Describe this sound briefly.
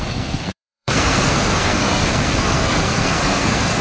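Floodwater of a swollen river rushing over a low weir (anicut): a steady rush of water.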